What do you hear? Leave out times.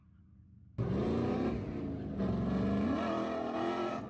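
Drift cars in a tandem run, engines revving up and down hard with tyres squealing as they slide sideways through the corners.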